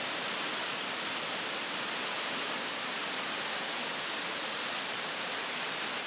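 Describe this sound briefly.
Waterfall: white water pouring over rocks and churning in the pool below, a steady rushing.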